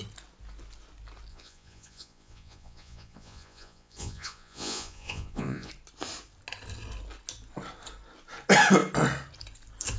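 Close-miked eating: chewing and mouth sounds, with knife and fork cutting steak on a ceramic plate. A louder, harsher burst about eight seconds in stands out above the rest.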